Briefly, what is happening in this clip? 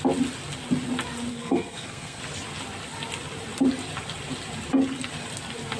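Chopped onions sizzling in hot oil in a nonstick frying pan, stirred with a wooden spatula that knocks and scrapes against the pan at irregular moments.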